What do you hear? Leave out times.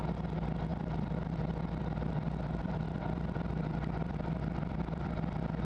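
De Havilland Beaver floatplane's engine and propeller running steadily at low power as the plane taxis on the water, heard from inside the cockpit.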